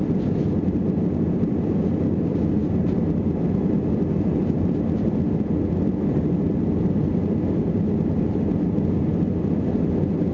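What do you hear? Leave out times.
Jet airliner cabin noise during the climb after takeoff.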